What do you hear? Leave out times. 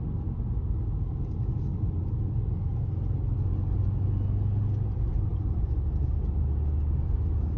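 Car driving along, a steady low rumble.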